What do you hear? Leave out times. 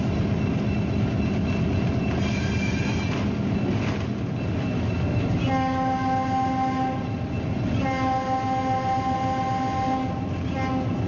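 Diesel locomotive engine running, heard from inside the cab as the train rolls along.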